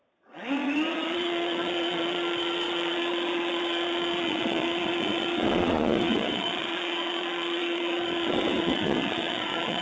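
Atlas 80-volt brushless cordless leaf blower spinning up about half a second in, its whine rising briefly in pitch and then holding steady over a strong rush of air. The air rush swells briefly about five and a half seconds in. It is heard through a front-door camera's microphone.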